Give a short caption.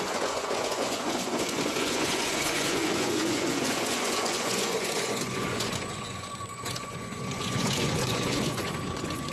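Lego Power Functions train motor whirring with a thin steady whine while the plastic wheels click and rattle continuously over plastic track, growing louder and softer as the train runs near and away.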